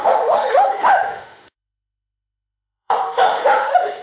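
A dog barking and yipping in quick, repeated calls, broken by about a second and a half of dead silence midway before the barking resumes.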